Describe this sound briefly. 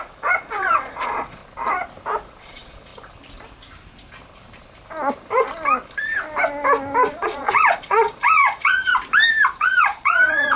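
Newborn Australian Shepherd puppies squeaking and whimpering in many short, high-pitched cries, often overlapping.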